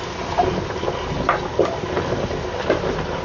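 A few soft, separate knocks and taps as chopped zucchini and eggplant pieces are tipped into a multicooker pot.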